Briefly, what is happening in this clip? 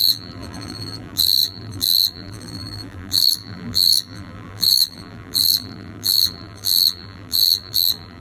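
Male Teleogryllus field cricket chirping in an earthenware jar.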